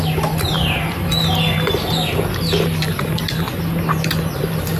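A bird calling in the background with a few quick, high falling chirps, over scattered crisp clicks of chewing raw green mango and a steady low hum.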